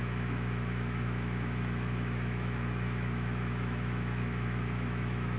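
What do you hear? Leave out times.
Steady low electrical hum made of several fixed tones.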